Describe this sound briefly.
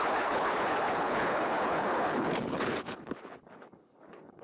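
Rocket motors burning, picked up by the camera riding on the rocket.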